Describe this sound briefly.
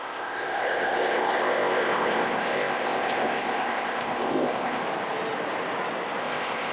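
Railroad grade-crossing bell ringing in rapid strokes as the gates come down.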